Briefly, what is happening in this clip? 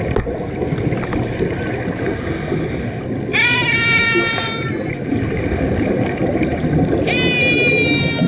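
Underwater sound of a scuba dive: steady rush of water and regulator bubbles.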